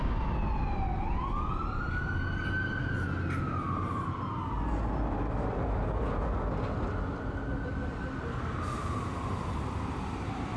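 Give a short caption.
A siren wailing.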